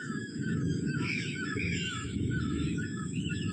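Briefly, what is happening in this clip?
Many birds chirping and calling, with a steady string of short repeated chirps.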